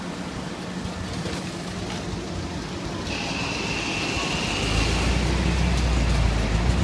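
Steady hum of air-conditioner condenser fans over street traffic noise, with a thin high whine for a couple of seconds about halfway through. From about four seconds in, a motor vehicle's low engine rumble grows louder and takes over.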